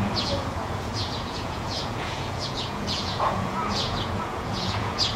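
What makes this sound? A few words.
bird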